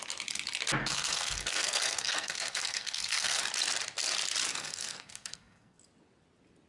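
Thin clear plastic packaging bags crinkling and rustling in the hands as multimeter test leads and accessories are pulled out and unwrapped. The crackling stops suddenly about five seconds in.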